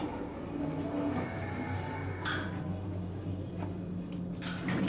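A 1998 Schindler passenger elevator's doors working noisily, with a sharp knock about halfway through and a louder burst of clattering near the end, over a steady low hum.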